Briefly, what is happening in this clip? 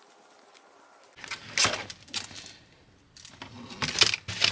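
Plastic supplement bottles being handled on a kitchen counter: caps clicking, contents rattling and bottles clattering down, many small sharp knocks in quick succession.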